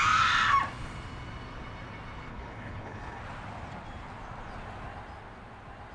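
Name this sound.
scream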